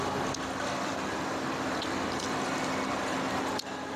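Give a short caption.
Steady background hum with a constant low tone, broken by a few sharp clicks of a metal fork and spoon against a plate.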